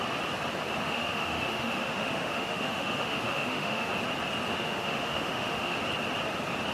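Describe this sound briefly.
Heavy typhoon rain rushing steadily, with a dense chorus of frogs calling continuously over it as one high, unbroken trilling band and a lower, weaker one.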